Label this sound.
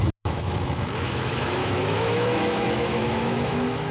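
car engine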